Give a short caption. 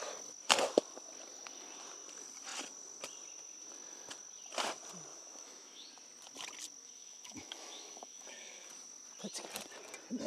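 A steady high-pitched insect drone, like crickets, over scattered knocks and scrapes from digging in wet ground and setting concrete blocks.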